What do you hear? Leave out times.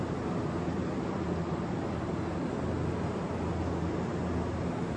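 Steady industrial noise of tobacco factory machinery running: an even, loud rushing noise with a faint low hum underneath.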